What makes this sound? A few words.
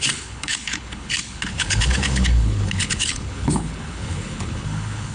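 hand tools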